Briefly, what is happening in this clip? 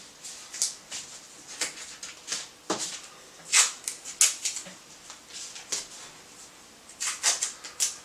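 Blue painter's tape and sheets of sandpaper being handled: an irregular string of short crackles and rips.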